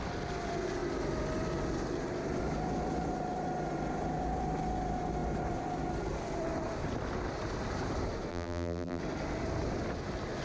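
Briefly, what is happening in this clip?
Sodi kart's engine running at racing pace, its pitch rising along the straights and dipping through the corners, over a heavy low rumble of wind on the onboard microphone.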